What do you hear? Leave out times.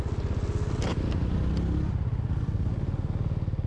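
A scooter being ridden on a dirt road.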